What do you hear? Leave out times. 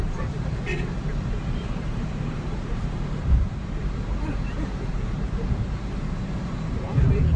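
Engine and road rumble of a moving bus heard from inside the cabin.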